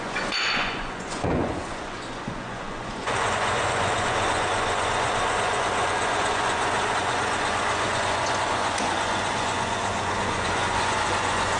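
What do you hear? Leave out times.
Fire engine's diesel engine running at idle, heard from outside the truck.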